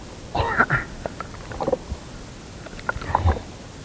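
Lake water lapping and sloshing against a waterproof action camera at the water surface. It is faint, with a few brief wet splashes: one about a second in, one near two seconds and one a little past three seconds.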